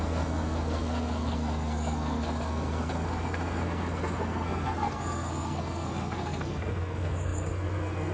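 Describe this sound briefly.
A LiuGong crawler bulldozer's diesel engine runs steadily under load as the dozer pushes soil with its blade, giving a deep, continuous drone.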